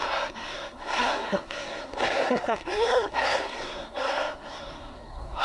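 A man's heavy, ragged gasping breaths, some carrying a short catch of voice, with one long, louder breath near the end.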